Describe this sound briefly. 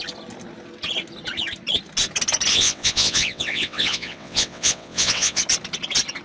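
A flock of budgerigars chattering: a dense, irregular stream of sharp clicks and short squeaky, warbling chirps.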